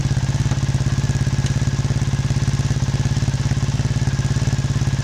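Triumph Thruxton motorcycle's parallel-twin engine idling steadily, with an even, rapid exhaust beat.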